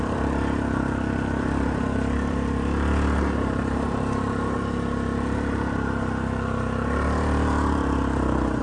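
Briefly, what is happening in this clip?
Yamaha ATV engine running under load while climbing a steep slope.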